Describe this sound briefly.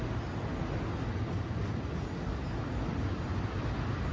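Keihan 8000 series electric train pulling out of a station platform, its cars rumbling past close by as it gathers speed.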